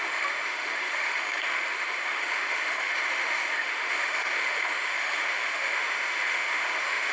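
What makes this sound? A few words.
rain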